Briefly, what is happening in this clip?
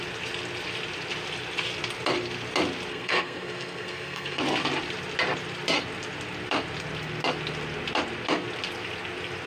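Ground pork with onion and garlic sizzling steadily in a wok as it browns, while a metal spoon stirs it, scraping and knocking sharply against the pan. The knocks come in short clusters.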